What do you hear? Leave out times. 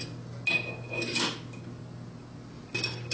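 Irregular metal clinks and taps from an Allen wrench, steel bolts and a steel fixture plate as the plate is bolted onto the lathe spindle adapter, some ringing briefly.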